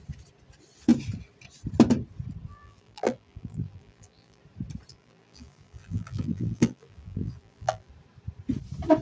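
Handling noise from a metal DVD-player case and a small loudspeaker being picked up, turned over and set down on a cloth-covered bench: irregular knocks, clicks and dull thumps.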